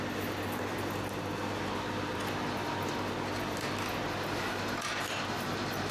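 Light clicks and taps of fingers pressing and sliding the panels of a hand-carved wooden puzzle box, with a few sharper clicks near the end, over a steady low hum.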